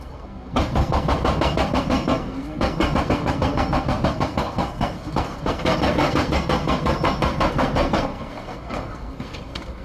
Poznan, Jezyce district - demolition site
an excavator with a pneumatic hammer crushing a concrete wall. trams rolling nearby.